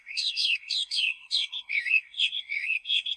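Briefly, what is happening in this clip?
Songbirds singing, one pattern after another with abrupt changes between them.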